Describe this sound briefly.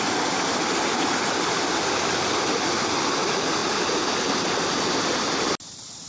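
Swollen, muddy river water rushing over a concrete weir, a steady loud rush of water.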